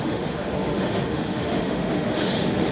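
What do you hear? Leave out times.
Subway train running, heard from inside the car.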